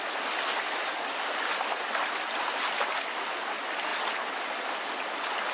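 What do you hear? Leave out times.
Water lapping steadily, with rain falling on it, and soft irregular splashes now and then.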